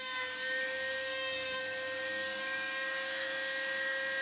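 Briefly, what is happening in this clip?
An electric sander runs steadily.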